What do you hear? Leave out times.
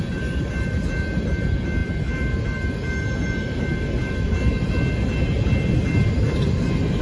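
Coal train's freight cars rolling past: a steady, loud rumble of wheels on rail, with a steady high-pitched tone over it.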